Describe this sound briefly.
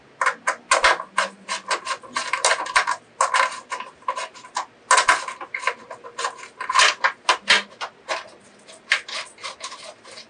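Plastic cowling of a scroll pump knocking and rubbing as it is worked over the pump body and pushed into place.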